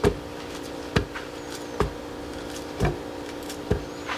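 Banana being sliced by hand with a knife over a blender jar, with a short knock about once a second as each slice is cut off and drops into the jar.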